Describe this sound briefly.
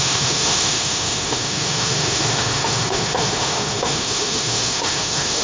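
Hot oil sizzling around fritters frying in a steel pot.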